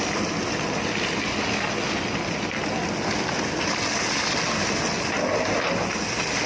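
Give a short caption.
JCB 3DX backhoe loader's diesel engine running steadily under load while the backhoe bucket digs into stony ground, with scattered sharp knocks and clatters of the bucket striking and breaking rock.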